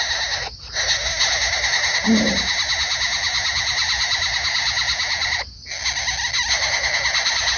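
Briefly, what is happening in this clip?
A dense, steady, high-pitched chorus of calling animals, frogs or insects, with a fast flutter.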